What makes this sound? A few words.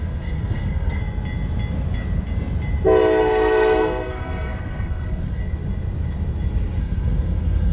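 train horn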